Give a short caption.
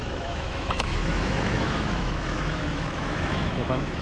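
A pickup truck's engine running steadily while the vehicle sits stuck in soft sand, with men's voices calling in the background.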